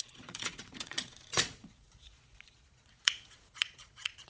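Scissors snipping: a run of sharp clicks of the blades closing, the loudest about one and a half seconds in, then three more about half a second apart near the end.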